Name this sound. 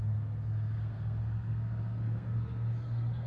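car engine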